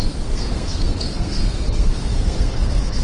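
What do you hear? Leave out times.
Outdoor ambience: a steady low rumble of wind.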